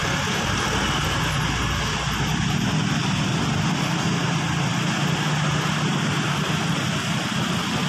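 Steady noise of heavy city road traffic: cars, buses and motorbikes running close by, with a constant low engine hum.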